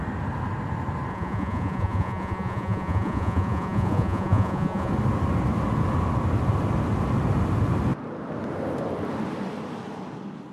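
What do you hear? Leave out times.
Mercedes-Benz EQC electric SUV driving at speed: steady tyre-and-wind road noise with a faint, slightly rising whine.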